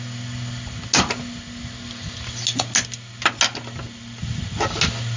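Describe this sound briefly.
Hand tools, a desoldering pump and soldering iron, handled at a bench over a circuit board.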